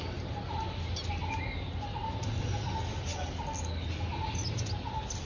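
A bird chirping over and over, short high chirps about twice a second, over a steady low hum.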